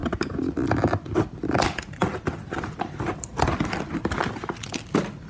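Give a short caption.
Scissors snipping off the excess ends of plastic strapping band, with the stiff plastic strips crinkling as they are handled. A handful of sharp clicks stand out among the rustling.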